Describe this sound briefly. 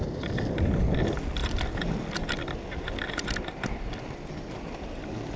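Wind buffeting the microphone, over the rolling rumble of inline skate wheels on asphalt.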